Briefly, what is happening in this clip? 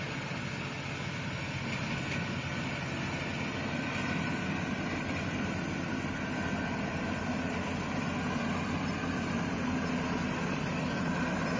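Combine harvester running in a wheat field: a steady mechanical drone with several held tones from its engine and threshing machinery.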